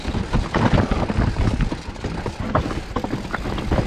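Mountain bike riding over rocky, stony trail: a continuous rumble with frequent rattles and knocks from the bike jolting over the stones.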